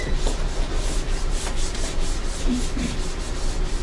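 Writing on a board by hand: a run of short scratchy strokes, several a second, with a brief squeak near the start.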